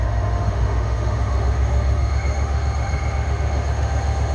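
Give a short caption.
HŽ series 2044 diesel-electric locomotive, freshly overhauled, working hard as it pulls a full freight train away: a heavy low engine rumble with a whine on top.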